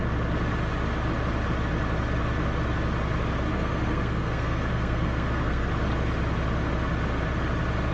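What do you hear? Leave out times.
Valtra tractor's diesel engine idling steadily, a constant low drone.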